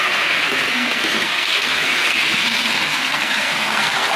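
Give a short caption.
Train running on track: a steady rushing rumble of wheels with a clickety-clack.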